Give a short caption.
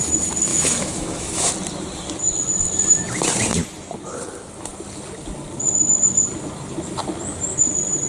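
Rustling and footsteps of someone moving through wet undergrowth.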